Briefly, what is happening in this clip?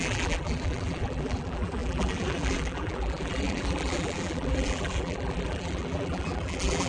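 Norfolk Southern freight cars rolling past on the grade, with a steady low rumble and wheel clatter.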